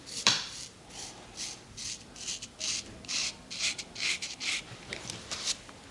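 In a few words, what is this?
straight razor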